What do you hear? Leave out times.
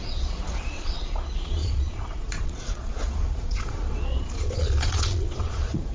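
Close-miked eating sounds: wet chewing and sharp mouth clicks while rice and curry are eaten by hand, with faint bird calls, cooing like a pigeon or dove, in the background.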